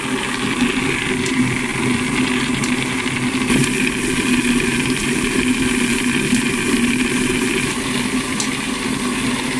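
Homemade bucket-type firework star roller running: a steady machine hum as the bucket turns, with faint occasional clicks from the stars tumbling inside.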